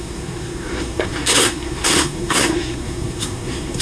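Three short, soft mouth sounds of wine tasting, about half a second apart, starting one and a half seconds in.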